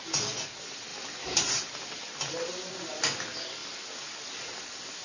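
Oil sizzling around a sago-flour puri deep-frying in an iron kadhai, with a perforated metal slotted spoon scraping and knocking against the pan four times. The sharpest knock comes just under one and a half seconds in.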